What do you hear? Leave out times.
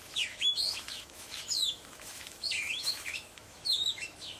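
Birdsong.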